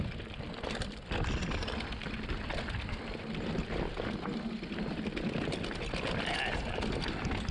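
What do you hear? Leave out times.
Mountain bike riding over a dirt forest singletrack: continuous tyre and trail noise with frequent knocks and rattles from the bike.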